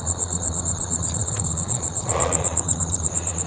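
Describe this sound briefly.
Crickets chirping in a steady, high, fast-pulsing trill, with a few faint brief sounds scattered through it.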